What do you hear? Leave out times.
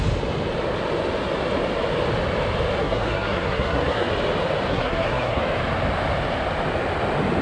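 Canal water rushing hard over a concrete bypass weir beside a lock, a steady, fierce roar of falling water.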